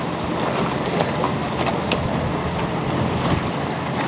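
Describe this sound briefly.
Wind rushing over the microphone and choppy water splashing, a steady noise with scattered small slaps and ticks.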